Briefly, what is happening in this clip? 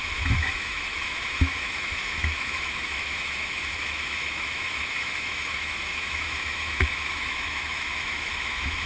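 Waterfall cascading over rock slabs: a steady rush of falling and splashing water. A few short low thumps break in now and then.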